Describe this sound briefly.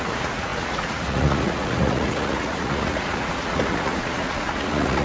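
Heavy rain falling steadily with a constant hiss. Thunder rolls through it several times in low rumbles.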